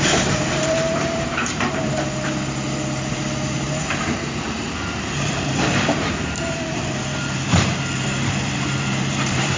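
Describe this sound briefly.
Komatsu hydraulic excavator's diesel engine running steadily as it pulls apart a wooden building, with scattered cracks and crunches of splintering wood and debris.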